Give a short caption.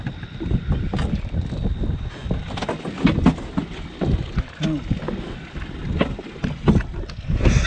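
A hooked catfish being fought on the line: water splashing with irregular knocks and clicks.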